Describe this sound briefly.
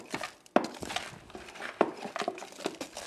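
A block of wood tapping and packing stony soil backfill around a small metal culvert pipe, used as a hand tamper: light, quick taps in clusters.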